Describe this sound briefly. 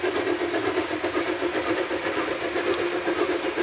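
Narrow-gauge (760 mm) forest-railway steam locomotive working along the line: steady exhaust beats and steam hiss.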